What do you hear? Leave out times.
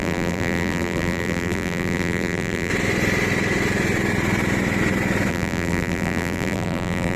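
Ride-on lawn tractor's 12.5 hp engine running steadily under load as its two mower blades cut tall, heavy grass.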